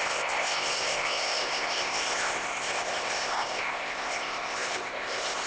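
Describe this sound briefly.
Turning gouge cutting a spinning spindle of green wood on a treadle lathe: a continuous rasping scrape as the tool takes off shavings.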